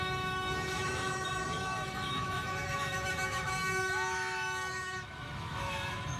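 Many horns sounding at once, long overlapping held toots with a few bending in pitch, over the low rumble of a slow mass of motorbike engines.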